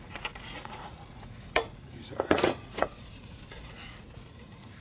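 Metal fish spatula clinking and scraping against a frying pan as seared sea bass pieces are lifted out, a few sharp clinks loudest near the middle, over a faint sizzle in the pan.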